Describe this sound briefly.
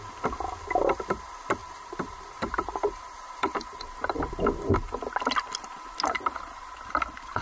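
Underwater recording from a camera in a housing on a handheld rig.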